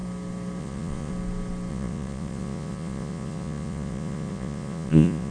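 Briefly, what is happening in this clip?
Steady electrical mains hum: a low buzz made of several steady tones.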